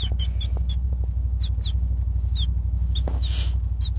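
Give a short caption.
Several young meat chicks peeping, a steady stream of short, high cheeps, some falling in pitch, over a steady low hum.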